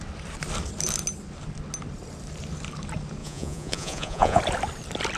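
Creek current flowing and lapping around the legs of a wading person, with a steady low hum underneath and scattered faint clicks.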